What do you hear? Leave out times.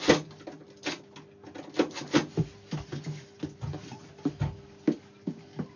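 Cordless drill driving screws into ceiling battens overhead, running in a few short bursts with a rising whine.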